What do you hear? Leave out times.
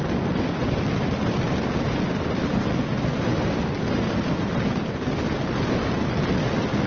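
Mascletà firecrackers (masclets) going off in a dense, unbroken barrage of rapid bangs.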